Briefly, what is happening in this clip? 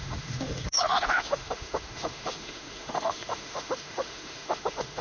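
Chickens clucking.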